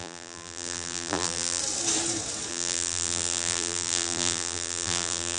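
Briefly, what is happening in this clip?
Butter frying under bread slices in a frying pan on a low gas flame.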